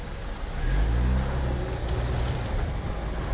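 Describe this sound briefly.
Jeep Wrangler driving a muddy off-road trail: a steady low engine and tyre rumble.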